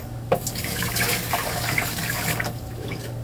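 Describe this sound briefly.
Water poured from a plastic cup into a small stainless-steel sink and running down the drain, as a leak test of a newly plumbed PVC drain.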